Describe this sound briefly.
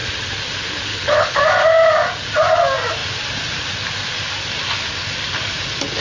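Bell peppers, carrots and chicken gizzards sizzling in a wok as a metal spatula scrapes and clicks against the pan.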